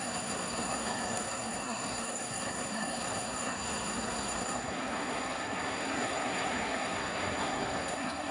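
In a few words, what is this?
fire engine siren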